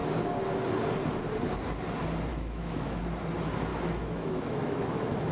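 A Class 172 Turbostar diesel multiple unit moving along the platform, its diesel engine running with a steady note over a low rumble from the wheels.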